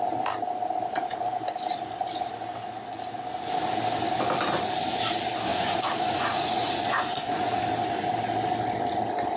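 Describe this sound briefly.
Minced mutton sizzling in a non-stick pan while a spatula stirs it, with frequent short scrapes and clicks of the spatula against the pan.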